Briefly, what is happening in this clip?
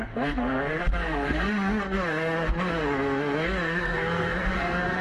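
KTM 125 two-stroke enduro motorcycle engine, heard from the bike, revving up and down again and again under hard throttle.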